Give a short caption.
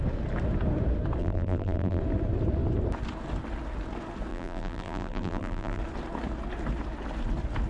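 Wind buffeting the microphone of a camera on a moving mountain bike: a loud, steady low rumble with scattered small ticks.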